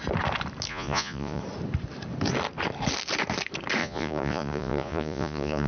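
Close-miked mouth sounds of chewing a mouthful of thick glass noodles and beef brisket: wet, sticky smacking and clicks, busiest around the middle.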